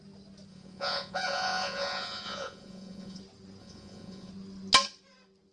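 A rooster crows once, one long call starting about half a second in. About four and a half seconds in comes a single sharp crack, the loudest sound: a shot from a PCP air rifle, its pellet striking the plywood target.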